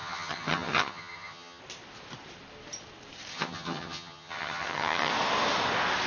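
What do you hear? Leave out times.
Boiled corn cobs being scooped out of a large pot of boiling water with a wire-mesh strainer.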